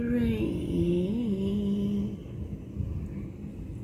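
A voice singing a few long, drawn-out notes that step down in pitch with a brief wobble, stopping a little over two seconds in; a steady low rumble runs underneath.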